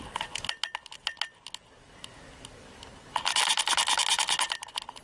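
Metal clinking and rattling from the husky's harness and collar hardware jostling as the dog runs: scattered sharp clinks at first, then a dense burst of rapid clinks about three seconds in.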